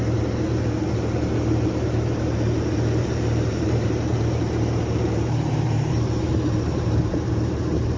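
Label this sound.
machine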